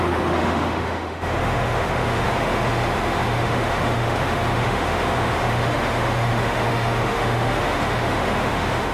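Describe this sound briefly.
JR Hokkaido KiHa 283 series diesel express railcar idling: a steady low engine hum under a loud hiss.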